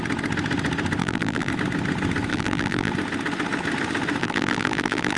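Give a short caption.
Kubota ZT140 single-cylinder diesel engine of a two-wheel walking tractor running hard under load, hauling a loaded trailer through deep mud, with a rapid, even firing beat.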